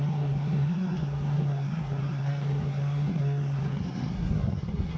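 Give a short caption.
2021 Honda Rancher 420 ATV's single-cylinder four-stroke engine running steadily under load while climbing a steep trail.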